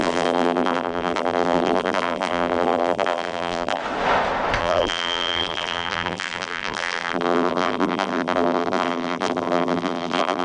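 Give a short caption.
BMX bikes riding: tyres rolling.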